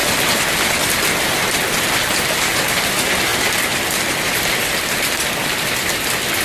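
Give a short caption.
Hail pelting down: a dense, steady hiss of countless small ticks from pellets striking the ground and surfaces.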